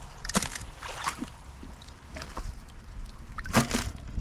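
Scattered knocks and clunks of rusty scrap and magnet-fishing gear being handled, the loudest about four seconds in as a crusty find is put into a plastic bucket, over a steady low rumble.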